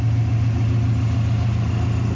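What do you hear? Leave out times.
Subaru Impreza's flat-four engine running at low speed as the car creeps up onto a car trailer.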